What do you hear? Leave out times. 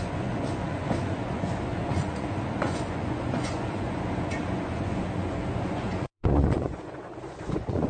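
A chef's knife slicing raw chicken breast on a plastic cutting board, with irregular light taps of the blade against the board, over a steady machine hum throughout.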